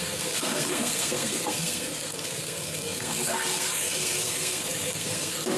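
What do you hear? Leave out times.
Soaked rice and vegetables sizzling in ghee in a pan as a slotted steel spoon stirs and scrapes through them, with small knocks of the spoon here and there: the rice being lightly fried before pressure cooking.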